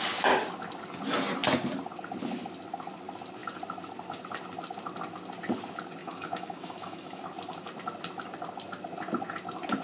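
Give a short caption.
Chorizo and onion sizzling hard in a stainless steel pot as the splash of white wine boils off.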